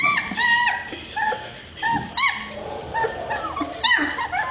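German Shepherd puppies whimpering and yelping: short, high-pitched cries that rise and fall, coming in quick succession about every half second, several of them overlapping.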